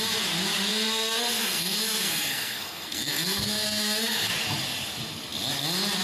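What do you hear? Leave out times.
Chainsaw revved again and again while cutting up tree branches, each burst of throttle rising and falling in pitch, often two in quick succession.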